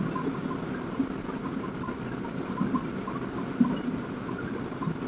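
A cricket trilling faintly: a steady, high-pitched pulsing trill with a brief break about one and a half seconds in.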